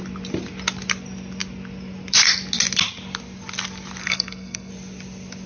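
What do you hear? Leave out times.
An aluminium beer can cracked open by its pull tab.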